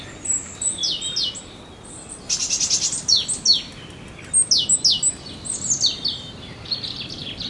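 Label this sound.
songbird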